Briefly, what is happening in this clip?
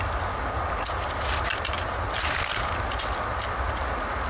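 Eurasian nuthatch pecking at sunflower seeds on a wooden feeder tray: irregular sharp taps and knocks, in clusters.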